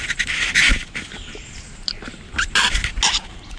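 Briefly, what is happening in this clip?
A few short smacks and clicks over a quiet background, among them the lip smacks of a kiss.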